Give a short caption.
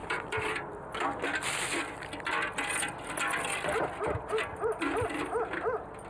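A metal pail clanking and knocking against a wooden well house.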